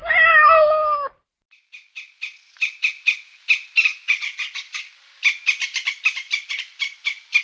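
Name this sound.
cat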